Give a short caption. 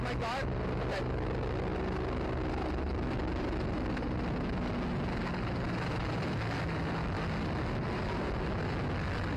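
Loud, steady rushing noise of traffic and wind on a handheld camcorder's microphone.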